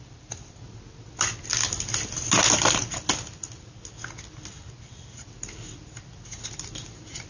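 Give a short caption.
Foil wrapper of a Kinder Surprise chocolate egg crinkling and tearing in short bursts with pauses between them as small hands peel it off.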